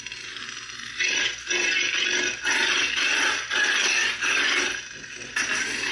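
Lightsaber soundboard effects from the hilt's small 24 mm speaker: a low hum, then a run of loud swelling effect sounds about once a second, cutting off sharply near the end.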